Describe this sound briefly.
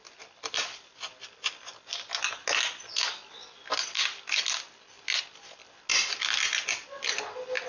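Irregular small clicks, taps and scrapes of an HP 15 laptop's metal hinges, screws and plastic display casing being handled as the new hinges are fitted.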